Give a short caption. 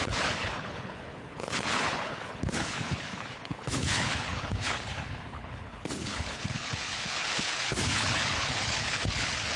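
Fireworks display.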